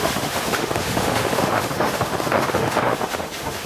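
Wind buffeting the microphone over water rushing and slapping against the hulls of a Hobie Getaway catamaran under sail, an uneven, gusty noise.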